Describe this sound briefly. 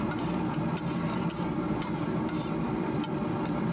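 Metal spatula scraping and clanking against a large wok as a big batch of pork fried rice is stir-fried, with many short sharp clacks over a steady sizzle.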